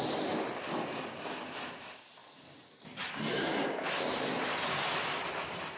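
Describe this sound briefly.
Loose earth mix for a rammed-earth floor pouring out of a tipped wheelbarrow and landing in a heap on the floor. It comes as a gritty rushing slide in two surges.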